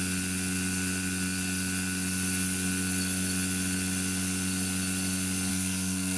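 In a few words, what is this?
vacuum pump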